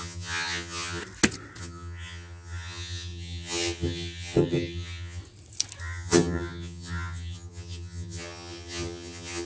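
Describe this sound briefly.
Wet mud being pressed and smoothed by hand around the fire opening of a clay stove, with a few sharp slaps.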